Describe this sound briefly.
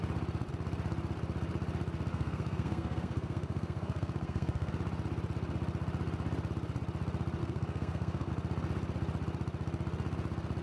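Engine of a 1970 Sears SS14 garden tractor idling steadily and evenly.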